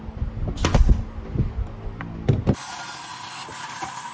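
Pneumatic brad nailer firing, one sharp loud shot about a second in with a few lighter clicks and knocks around it, as it drives nails through the slats into the frame. Near the end it gives way abruptly to a steady hum with a high hiss.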